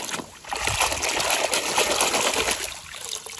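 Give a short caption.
Water splashing and sloshing as a hand churns a plastic toy jeep under the surface to wash the mud off.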